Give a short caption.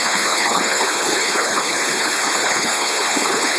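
Whitewater rapids of a fast mountain river rushing over boulders, a steady, even water noise.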